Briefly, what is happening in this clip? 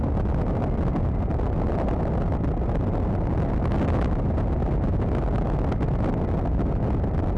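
Loud, steady wind rush buffeting the microphone of an open flex-wing microlight in flight, mixed with the drone of its Rotax 912 engine.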